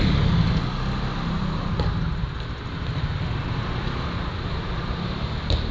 天后宮, Magong City - in front of the temple
In the square, Traffic Sound, In front of the temple